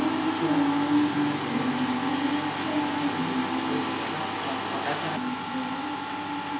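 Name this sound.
machine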